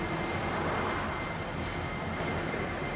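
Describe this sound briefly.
New Shuttle rubber-tyred people-mover train pulling out of the station and running away, a steady rumble with a high whine.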